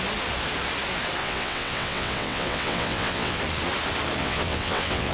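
Wideband FM radio hiss: an Airspy HF+ receiver in WFM mode demodulating an empty, or nearly empty, channel at 97.3 MHz, giving a steady rushing static.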